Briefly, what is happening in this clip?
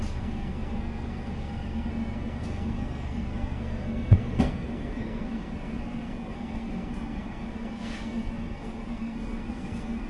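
Elizabeth Line Class 345 train doors.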